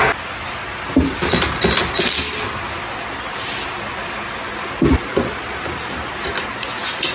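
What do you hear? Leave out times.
Irregular knocks, clacks and plastic crinkling from handling the parts and packaging of a DeWalt DW735X thickness planer on a workbench.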